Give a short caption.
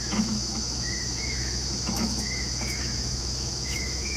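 Steady high-pitched drone of insects.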